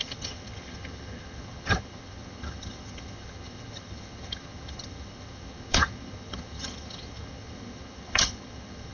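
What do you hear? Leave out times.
Thick slime with foam beads being pressed and stretched by hand, giving about ten sharp pops at irregular intervals.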